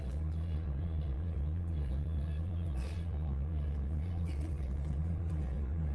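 Van engine idling, a steady low hum heard from inside the cabin.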